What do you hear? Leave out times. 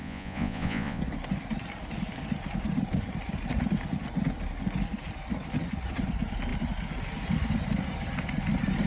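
Mountain bike riding fast down a dirt trail.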